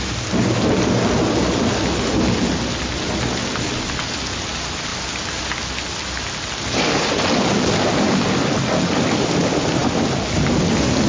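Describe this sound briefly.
Steady rain with rolling thunder.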